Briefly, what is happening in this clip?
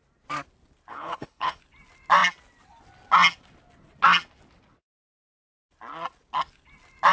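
Birds chattering in a dense overlapping gabble.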